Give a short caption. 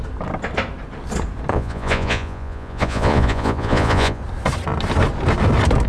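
A Ford Mustang's plastic center console being yanked and worked free of its mounts: irregular knocks, clunks and scraping of plastic trim, ending with the console lifted out.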